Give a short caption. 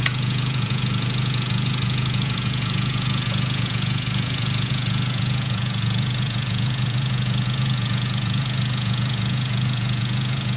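Honda Civic Si's 2.4-litre K24 four-cylinder, fitted with an RBC intake manifold, idling steadily while its cooling system is topped up and bled through a funnel in the radiator neck.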